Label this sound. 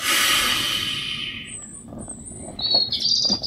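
mouth inflating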